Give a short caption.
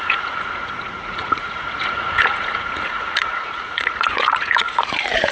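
Sea water sloshing and lapping against a camera at the surface, muffled.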